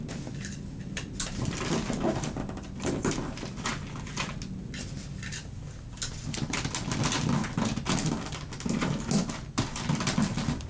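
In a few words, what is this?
wrapping paper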